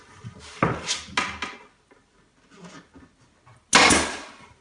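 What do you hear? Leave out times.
Pneumatic staple gun firing staples into a wooden frame: a series of sharp cracks.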